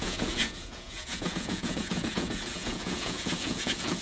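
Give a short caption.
Red Scotch-Brite abrasive pad scrubbed by hand back and forth over the stainless steel sides of a portable charcoal grill: a light polish that puts a grain finish on the metal.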